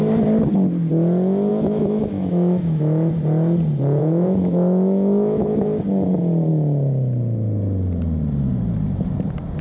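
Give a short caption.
A drift car's engine revving up and down over and over as the car slides in circles on wet pavement.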